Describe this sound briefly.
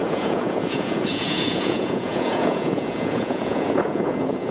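Freight cars (covered hoppers and tank cars) rolling past on steel rails: a steady rumble with wheels clicking over rail joints, and high-pitched wheel squeal that comes and goes several times.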